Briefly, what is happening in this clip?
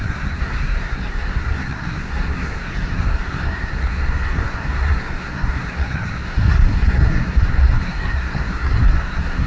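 Running noise of a moving passenger train heard from inside the carriage: a steady low rumble of wheels on the track with a rush of air.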